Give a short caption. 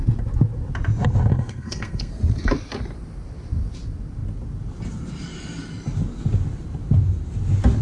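Hand tools working a hard-to-reach bolt: a stream of irregular ratchet clicks and metal knocks and clanks.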